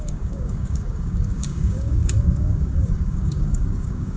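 Small campfire crackling, with a handful of sharp pops over a steady low rumble. A pigeon coos faintly several times.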